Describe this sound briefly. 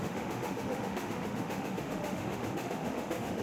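Large crowd of basketball supporters cheering in an indoor gym: a loud, steady roar with scattered claps or beats in it.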